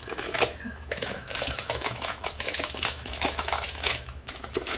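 Planner packaging crinkling in many quick, irregular crackles as it is opened by hand.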